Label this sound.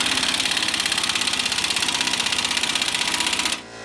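impact wrench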